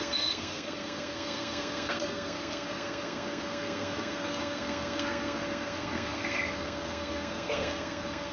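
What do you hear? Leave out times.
Steel pots, pans and a ladle clinking and knocking as they are handled on a gas stove, with scattered clatters.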